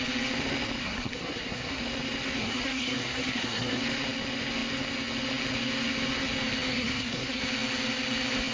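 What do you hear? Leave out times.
Hexacopter's electric motors and propellers droning steadily, heard close from the camera on board.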